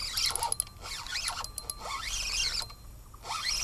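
Shimano Sahara 2500 spinning reel being cranked and the rod handled while fighting a hooked bass, with a few sharp clicks near the start. High, wavering squeaks chirp on and off.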